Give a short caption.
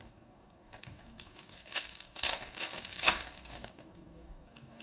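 Foil wrappers of basketball trading-card packs crinkling and being torn open.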